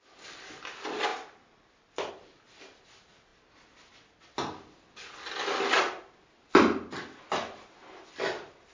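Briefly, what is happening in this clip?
Hand work on a flagstone floor: mortar scooped from a bucket and stone slabs shifted and set, giving an irregular run of short scrapes and knocks.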